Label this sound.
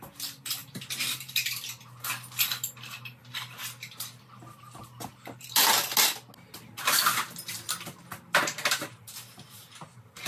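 toys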